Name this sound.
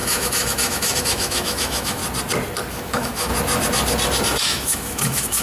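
scrubbing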